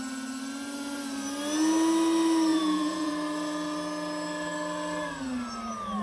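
Electric ducted fans of a quad 50 mm EDF RC Airbus A380 model whining at taxi power. The pitch rises about two seconds in, holds steady, then the fans spool down with the whine sliding lower near the end.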